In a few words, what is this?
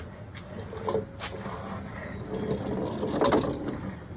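ball game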